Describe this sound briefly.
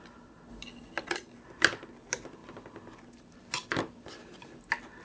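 A long screwdriver clicking and scraping in the screw heads as the screws of an Alphacool Eisbaer AIO pump housing are tightened in turn, drawing its two halves together. There are scattered small clicks at irregular intervals.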